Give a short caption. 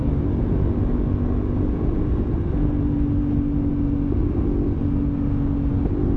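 CFMoto 450SR parallel-twin engine running under way on a ride.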